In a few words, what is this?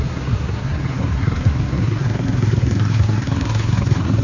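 traffic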